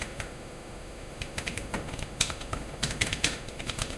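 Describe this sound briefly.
Computer keyboard typing: short key clicks in irregular bursts, over a steady background hum and hiss.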